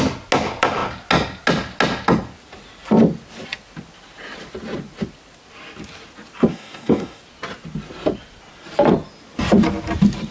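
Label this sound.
wood chopping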